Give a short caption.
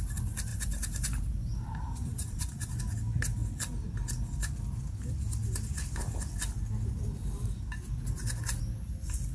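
A large knife shaving a green stick, quick scraping cuts heard as runs of short sharp clicks, over a steady low rumble.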